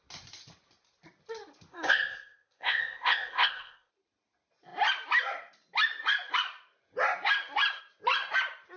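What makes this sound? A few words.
dog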